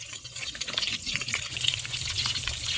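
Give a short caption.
Rabbit pieces deep-frying in hot oil in a cast iron Dutch oven over a fire.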